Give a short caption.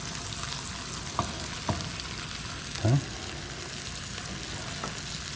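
Tilapia fillet pan-searing in hot oil in a sauté pan.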